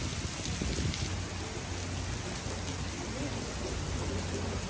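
Torrential rain pouring steadily: an even hiss with a low rumble underneath.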